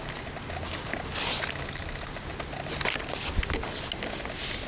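Rabbits shifting about in a wicker basket: scratchy rustling with a few sharp clicks, the loudest a little before the four-second mark.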